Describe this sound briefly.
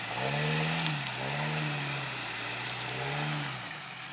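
Lifted Jeep Cherokee XJ's engine revved up and down a dozen or so times, one rev held longer, as it spins its tyres through mud and water in two-wheel drive.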